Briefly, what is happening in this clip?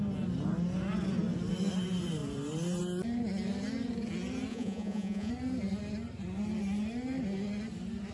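Several supermini-class motocross bikes racing on a dirt track. Their engines overlap, repeatedly revving up and dropping off as riders accelerate out of corners and over jumps.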